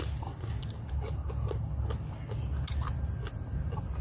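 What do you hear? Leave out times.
Someone eating: chewing.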